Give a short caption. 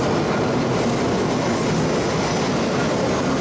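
Vintage subway train pulling into an underground station beside the platform: a loud, steady rumble and rattle of wheels on the rails.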